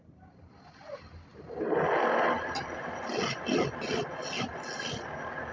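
A hand-held turning chisel cutting into a square wooden blank spinning on a lathe. A rough scraping noise starts about one and a half seconds in, loudest at first, then carries on unevenly.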